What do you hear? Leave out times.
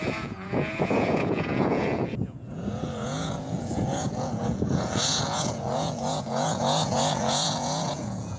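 Drift car engine revving hard, its pitch climbing and dropping again and again as the throttle is worked through a slide, over the hiss of spinning tyres.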